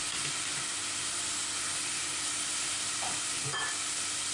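Chopped vegetables and white wine sizzling in an enamel pot, a steady hiss as the wine cooks off.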